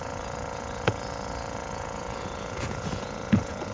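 A steady hum with several short knocks, the loudest about three and a half seconds in.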